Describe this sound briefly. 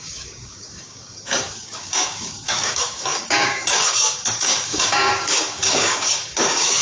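A metal spoon scraping and clinking against a pan as it stirs coriander seeds and lentils being dry-roasted for sambar powder.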